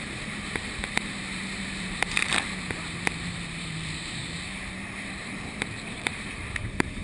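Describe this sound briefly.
Jet ski engine running steadily at speed under a haze of water spray and wind on the microphone, with frequent short taps and slaps.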